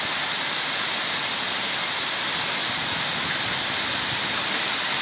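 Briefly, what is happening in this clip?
Heavy rain pouring steadily onto leafy trees, an even hiss of a downpour with no let-up.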